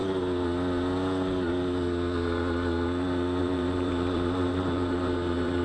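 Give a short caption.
Honda CRM50 two-stroke single, bored out to 63 cc, pulling the trail bike up a steep dirt track.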